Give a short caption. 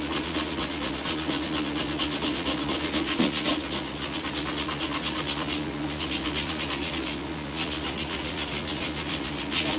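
Sanding on a car body panel, a steady scratchy rubbing over a continuous machine hum.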